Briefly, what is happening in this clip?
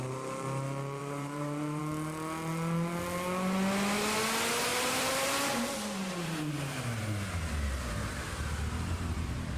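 Turbocharged Mitsubishi Mirage engine, fitted with a 6466 turbo and running on E85, on a chassis dyno. It idles.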